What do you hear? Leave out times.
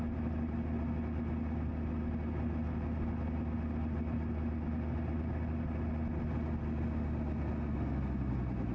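Suzuki Hayabusa GSX1300R inline-four engine running steadily while cruising.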